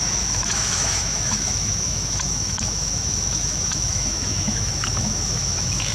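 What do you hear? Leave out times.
Steady high-pitched drone of forest insects.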